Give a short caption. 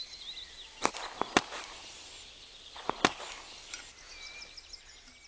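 Sharp metallic clicks and knocks of a spoon against a metal mess tin, a few at a time.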